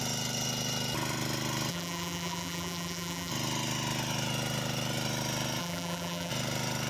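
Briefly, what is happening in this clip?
A 9 hp power tiller's air-cooled single-cylinder engine runs steadily under load while its rotavator tines churn dry soil.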